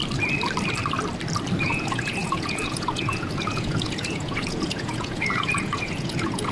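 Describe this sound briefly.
Shallow stream flowing: a faint, steady water sound with many small quick splashes.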